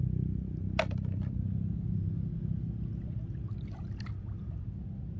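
Shallow water trickling and lapping over a steady low hum, with one sharp click about a second in.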